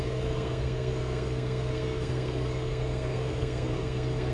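A steady hum with a fainter higher tone above it, over a soft even hiss.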